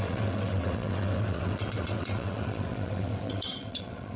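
A metal utensil clinking against a cooking pot, a quick run of about four knocks about two seconds in and a couple of ringing clinks near the end, over a steady low hum.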